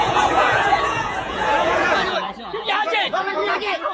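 A crowd of people talking over each other. A little over two seconds in, the sound cuts abruptly to a few separate, clearer voices.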